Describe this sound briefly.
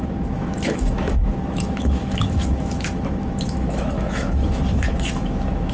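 Wet, sticky squelches and smacks of soft food squeezed in the fingers and eaten by hand, with scattered small clicks, over a faint steady hum.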